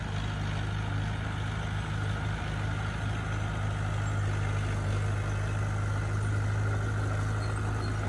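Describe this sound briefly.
Heavy diesel engine of earthmoving machinery running steadily with a low hum.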